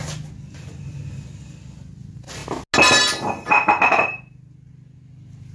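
Loud metallic clanging and clattering as the metal electric-motor assembly is handled on the concrete floor: two sharp, ringing strikes about two and a half and three and a half seconds in, over a low steady hum.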